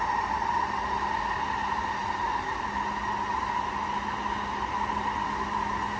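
E233-7000 series electric train running between stations, heard from inside the car: a steady rumble of wheels and track with a constant high hum over it.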